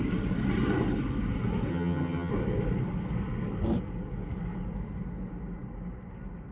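Low rumble of a jet aircraft, fading gradually over several seconds as it moves away. A single click about three and a half seconds in.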